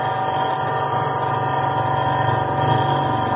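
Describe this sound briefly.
An electric motor on a gemstone grinding machine runs steadily with a hum of several fixed tones.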